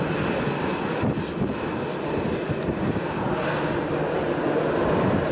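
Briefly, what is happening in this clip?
Jet engines of a Boeing 737-700 (CFM56 turbofans) running at low thrust as the airliner taxis, a steady loud rumble with a faint whine above it.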